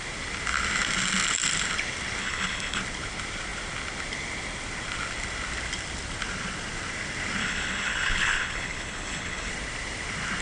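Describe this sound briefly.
Muffled underwater noise picked up by a Water Wolf fishing camera inside its waterproof housing as it drags and rolls over a sandy seabed, with scattered clicks and scratches of sand and shell against the case.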